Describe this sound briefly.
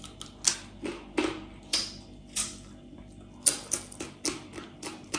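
Close-miked eating sounds of crab and other seafood: shell pieces cracking.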